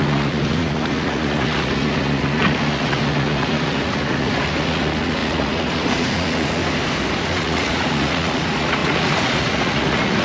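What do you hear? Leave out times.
A motor humming steadily over a steady rushing noise.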